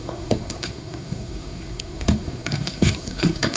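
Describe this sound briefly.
Scattered small clicks and light scrapes of a plastic 1:12-scale action figure being posed by hand into a seated position.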